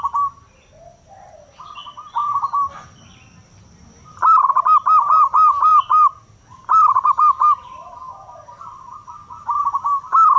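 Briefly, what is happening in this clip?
Zebra dove (perkutut) singing.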